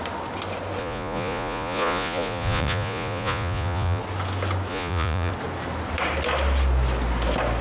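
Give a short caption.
Scattered clicks, taps and knocks of hand work in a car's engine bay as a hose is fitted back in place.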